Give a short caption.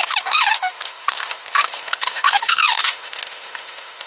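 Flat ribbon cables in an opened Sony DSR-370 camcorder being worked out of their board connectors by hand: small clicks, scratches and squeaky rubbing of cable and plastic, in about four bursts with short pauses between.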